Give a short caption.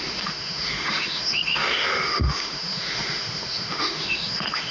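Insects chirring in one steady, high, even tone.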